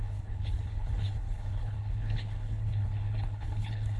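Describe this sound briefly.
Four-wheel-drive vehicle's engine running steadily in a low gear as it drives slowly over a rough, dry gravel track, with frequent light clicks and rattles throughout.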